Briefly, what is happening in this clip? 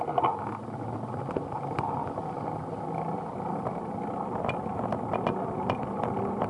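Steady riding noise from a camera on a moving bicycle: wind and tyres rolling on a wet path. Now and then the bike knocks or rattles over a bump.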